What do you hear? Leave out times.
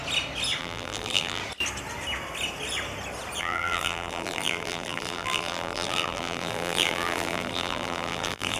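A flock of starlings chattering at their evening roost: a dense, continuous mix of overlapping chirps, squawks and short rising whistles.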